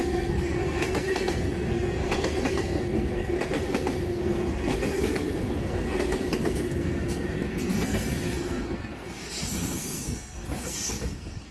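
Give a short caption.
Railroad ballast hopper cars rolling past close by: a steady rumble of steel wheels with quick clicks over the rail joints and a held wheel squeal.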